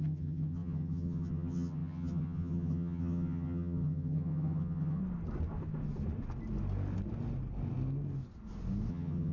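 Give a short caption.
Nissan 370Z Nismo's 3.7-litre V6, heard from inside the cabin, revving up and down repeatedly while the car drifts on a wet track.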